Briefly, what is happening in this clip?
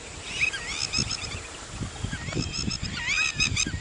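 A bird calling repeatedly.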